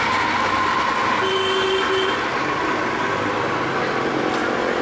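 Steady outdoor background noise, with a brief double tone, two short beeps, about one and a half seconds in.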